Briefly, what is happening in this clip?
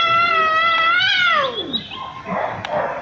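Domestic cat yowling in a threat display at a confronting monkey.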